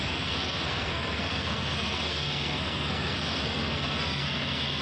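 Diesel engine of a Hyundai crawler excavator running steadily as it works its boom and bucket, a low engine drone under an even hiss.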